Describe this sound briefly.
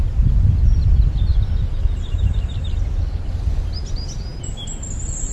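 Wind buffeting the microphone as an uneven low rumble.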